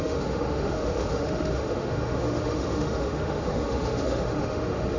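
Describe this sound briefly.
Dexter T900 front-load commercial washer running through its cycle, with a steady motor and drum hum at an even level.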